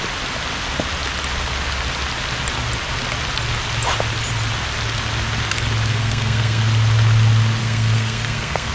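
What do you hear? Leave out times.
Light rain falling steadily on the river, an even hiss.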